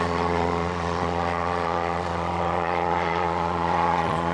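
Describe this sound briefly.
John Deere 230C LC excavator's diesel engine running steadily under working load as the arm and bucket dig.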